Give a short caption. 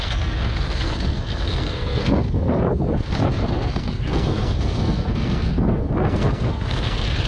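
Mountain bike riding fast downhill on a rough dirt trail: wind buffets the microphone over a steady rumble of tyres on dirt, with frequent clattering and rattling from the bike, which the rider traced to a loose cassette.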